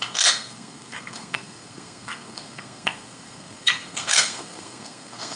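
Quaker parrot in its wire cage making short, sharp clicking sounds: two louder ones about half a second in and near four and a half seconds, with fainter ticks between.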